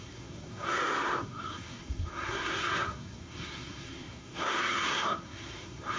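A person breathing deeply and audibly: four breaths of about half a second each, coming in two pairs.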